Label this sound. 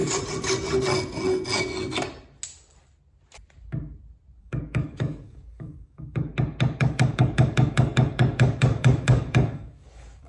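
hand tool on wood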